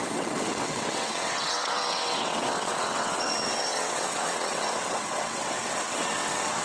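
Engine of a radio-controlled model biplane running in flight, its pitch wavering up and down as the plane manoeuvres and passes overhead.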